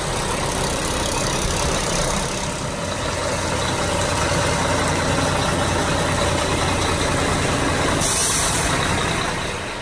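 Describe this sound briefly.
Scania P380 tipper truck's diesel engine idling steadily.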